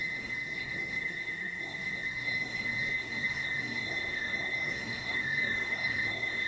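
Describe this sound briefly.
Billet induction heating furnace running: a steady high-pitched whine from the induction coils, two close tones that sink slightly in pitch, over a continuous rumble of heavy plant machinery.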